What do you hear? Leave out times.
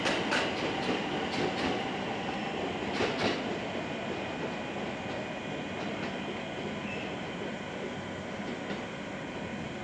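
JR West 227 series electric train pulling out of the platform. Its motor whine rises in pitch as it accelerates, the running noise grows as the cars go by, and the wheels clack sharply over rail joints a few times before the sound slowly dies away.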